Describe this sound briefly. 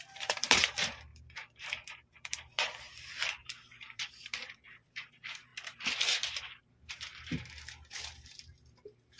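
Clear plastic protective film being peeled off a tablet screen.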